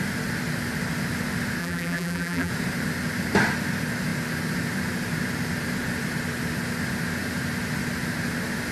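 Steady mechanical hum with a constant low tone and a hiss over it, like room machinery running. A single sharp click about three and a half seconds in.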